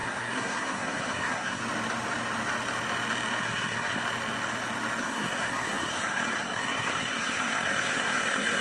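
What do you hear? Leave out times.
Vertical milling machine running, its cutter facing down the warped base flange of a Tillotson carburetor.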